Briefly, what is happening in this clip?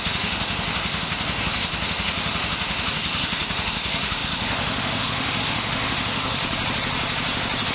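Homemade belt-driven table circular saw ripping dry waru (sea hibiscus) planks, the blade's cutting hiss over the steady running of the engine that drives it. The sound is continuous and even, with no stops.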